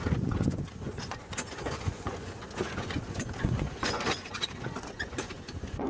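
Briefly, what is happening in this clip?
Replica of the Stockton & Darlington Locomotion No. 1, an early four-wheeled steam locomotive, moving slowly with irregular clanks and knocks from its motion and occasional low exhaust chuffs.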